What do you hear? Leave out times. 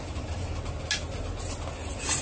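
Steel screwdriver working the nuts on a small water pump's cast-iron impeller housing as they are tightened: scraping metal on metal.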